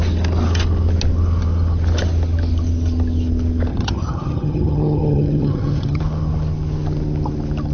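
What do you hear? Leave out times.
A boat motor humming steadily on the water.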